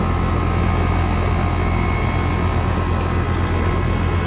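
Rheem RA14AY60 5-ton R-454B air-conditioner condensing unit running in cooling mode: a steady low compressor hum under the even rush of the condenser fan.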